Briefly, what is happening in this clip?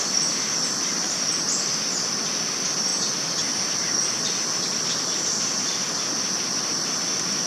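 Steady, high-pitched drone of an insect chorus.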